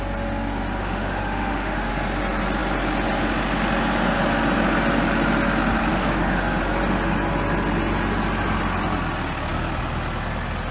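Diesel engine of a JCB 4CX backhoe loader running, getting louder around the middle and then easing off again.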